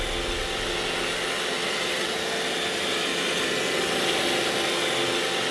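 Robot vacuum cleaner running with a steady mechanical whirring hum. A deep low rumble dies away in the first half-second.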